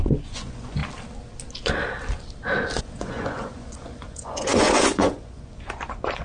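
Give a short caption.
Close-miked eating of raw crab: wet clicking and smacking of chewing throughout.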